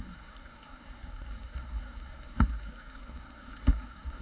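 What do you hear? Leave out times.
Handling noise from motorcycle gloves being pulled on right by a head-mounted camera.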